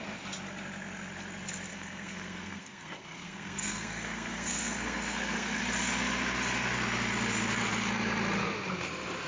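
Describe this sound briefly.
JCB backhoe loader's diesel engine running under load, its note rising and falling as the machine drives and scoops gravel.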